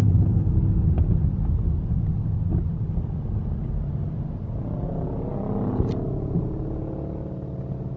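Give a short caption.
Road noise inside a moving car: a steady low rumble from engine and tyres.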